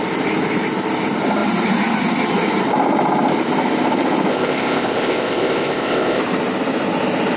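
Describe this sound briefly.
Excavator-mounted hydraulic vibratory pile driver driving a pile into sand: a steady, loud buzzing drone mixed with the excavator's engine.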